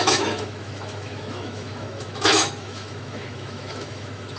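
Kitchenware clattering at the stove: a quick run of clanks right at the start, then one louder clatter about halfway through, over a steady low hum.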